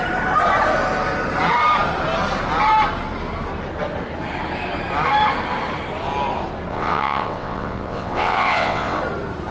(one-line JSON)
{"title": "Kansas State Fairgrounds, E 20th Ave, Hutchinson, KS, USA - Southwest Corner, Poultry Building", "date": "2017-09-09 15:57:00", "description": "A Chinese white goose talks and eats. Other poultry are heard in the background. Stereo mics (Audiotalaia-Primo ECM 172), recorded via Olympus LS-10.", "latitude": "38.08", "longitude": "-97.93", "altitude": "470", "timezone": "America/Chicago"}